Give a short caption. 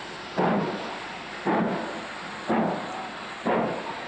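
Great Western Castle class 4-6-0 steam locomotive Nunney Castle starting a loaded train: loud, slow exhaust beats that come steadily quicker as it gets under way, with steam hissing.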